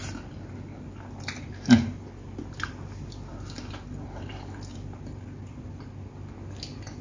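A man chewing soft cooked labang fish roe with his mouth closed, with small wet mouth clicks. A single loud thump about two seconds in.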